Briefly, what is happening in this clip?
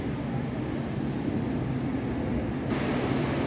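Water rushing through a barrage sluice: a steady low rumble.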